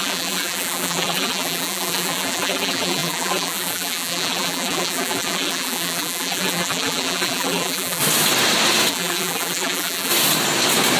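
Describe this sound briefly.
FH18-90ZD automatic can body welding machine running in production, tinplate can bodies feeding through: a loud, steady, dense crackle full of small rapid clicks.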